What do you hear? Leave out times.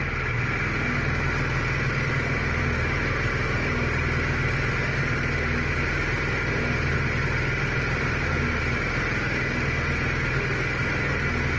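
Horizontal paddle feed mixer running, its drive and gearbox turning the agitator through a load of feed in a steady mechanical drone.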